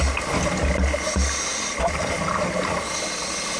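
Mostly quiet, with a few faint knocks and low thumps about half a second in.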